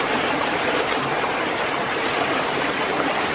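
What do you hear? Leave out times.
Water of a cascading mountain stream rushing over rocks.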